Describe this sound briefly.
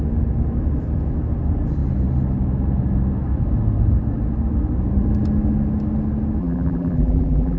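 Car engine and road noise heard from inside the cabin while driving: a steady low rumble with the engine's hum shifting up and down in pitch several times.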